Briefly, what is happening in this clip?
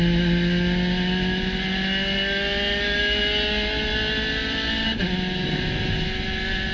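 Spec Racer Ford Gen 3 race car's engine under hard acceleration, heard onboard.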